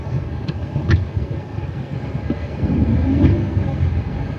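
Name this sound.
car engine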